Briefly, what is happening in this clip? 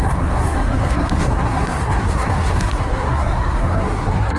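Steady low rumble of a moving car heard from inside the cabin: tyre and engine noise while driving.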